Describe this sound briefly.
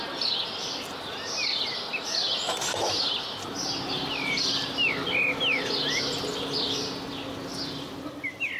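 Many small birds chirping and twittering continuously in the background, with a faint steady hum underneath.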